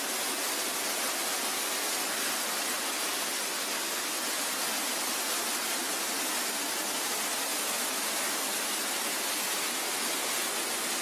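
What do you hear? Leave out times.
Small waterfall cascading into a rock pool: a steady, unbroken rush of falling water.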